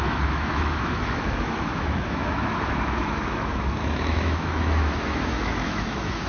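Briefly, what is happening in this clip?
Road traffic at a busy city intersection: cars and vans passing with a steady low rumble, with people's voices in the background.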